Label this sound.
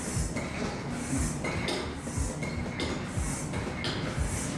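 air pump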